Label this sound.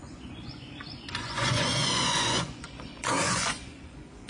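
cordless drill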